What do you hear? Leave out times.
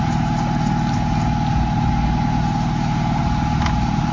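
A steady mechanical hum like an engine or machine running.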